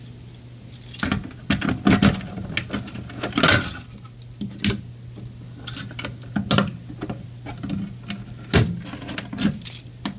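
A Fire-Lite pull station being reset by hand with its key: keys jangling, and a string of plastic clicks, rattles and knocks as the cover is opened and the pulled handle is pushed back. The loudest knock comes about three and a half seconds in, and the clicking stops near the end.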